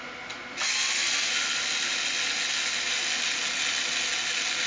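Cordless electric screwdriver with a T-10 security Torx bit starting up about half a second in and running steadily, its motor and gearbox whirring as it backs a screw out of a battery pack's plastic case.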